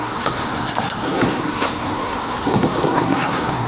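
Scattered light clicks and knocks from handling, over a faint steady hum.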